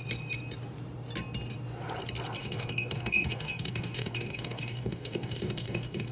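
A metal fork stirring sugar into water in a glass bowl, clinking lightly and rapidly against the glass.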